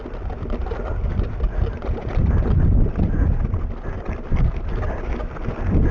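Wind buffeting the microphone of a camera mounted on a mountain bike's handlebars, with the rattle and jolts of the bike riding over loose rocks. The jolts are heaviest about two to three seconds in and again near the end.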